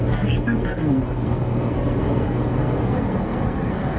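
Car cabin noise while driving: a steady low engine hum that fades about three seconds in, over road noise.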